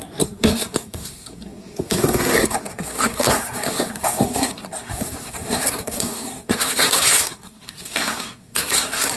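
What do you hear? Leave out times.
Hands opening a cardboard box.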